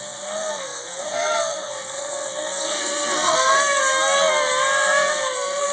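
Custom V-tail multirotor in flight, a quadcopter/tricopter hybrid: its brushless motors and propellers give a steady whine whose pitch wavers up and down with the throttle, loudest about three and a half seconds in.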